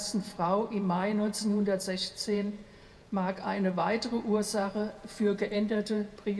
Speeches and Brass Band Pogrom Bad Orb - 2018 Gedenken an das Progrom 1938
Brass band and speeches in front of the former synagoge to commemorate the progrom in 1938 that expelled the jews from the small town Bad Orb, this year with a reflection on the World War One. Part one.
Recorded with DR-44WL.
Solpl. 2, 63619 Bad Orb, Deutschland